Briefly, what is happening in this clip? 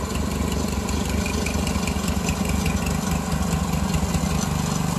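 Single-cylinder vertical-shaft lawn mower engine on a model railway track-cleaning wagon, running steadily.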